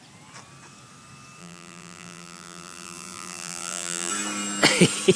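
Motor of a radio-controlled model Piper Cub droning overhead, its pitch rising about half a second in and the sound growing louder as the plane comes closer. Near the end a quick run of loud bumps cuts in.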